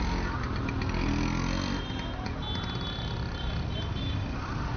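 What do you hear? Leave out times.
Busy market street ambience: crowd chatter.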